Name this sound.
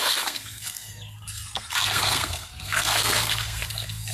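water splashing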